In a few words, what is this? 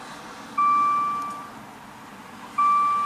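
car warning chime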